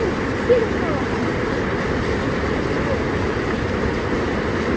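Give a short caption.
Rapids of a mountain river rushing steadily.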